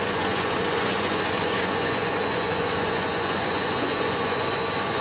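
FTPEG 1000 compound air bubble film machine running, a steady mechanical drone with a constant high-pitched whine.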